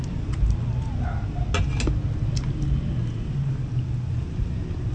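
A metal ladle clinking a few times against a metal cooking pot, sharp clicks about two seconds in, over a steady low rumble.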